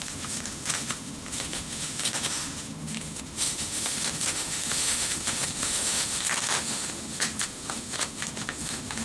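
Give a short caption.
Bubble wrap being handled and pulled at, a continuous crinkling and crackling with sharper snaps now and then.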